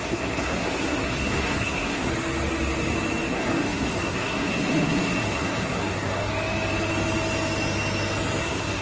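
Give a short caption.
Steady hum of running machinery in a workshop: an even hiss with a few faint steady tones.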